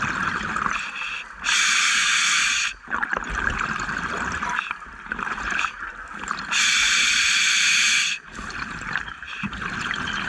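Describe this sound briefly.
Scuba diver breathing through a regulator underwater.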